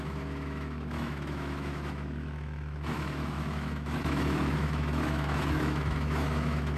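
A PTO-driven 4-inch three-point wood chipper, powered by an LS MT122 tractor's 22 hp diesel, runs steadily while chewing up green, wet evergreen limbs. The chipping noise grows louder about halfway through and stays up as the limb is pulled in.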